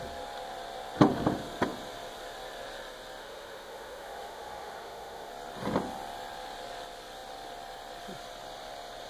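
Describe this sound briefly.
3 lb melty-brain combat robot spinning steadily on its own, a constant hum, while it gets no input from the transmitter: a runaway spin that will not stop.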